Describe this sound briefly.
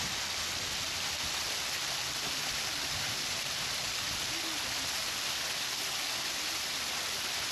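Small artificial waterfall splashing over rocks into a pool: a steady, even rush of falling water.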